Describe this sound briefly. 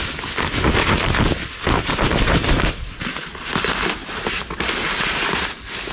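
Sleeping bag being stuffed by hand into its stuff sack.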